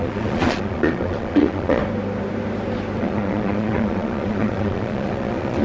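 Coffee and milk poured into a ceramic mug from a glass carafe and a plastic jug, with a few sharp clinks and knocks of carafe and mug in the first two seconds, the last one loudest, over a steady low appliance hum.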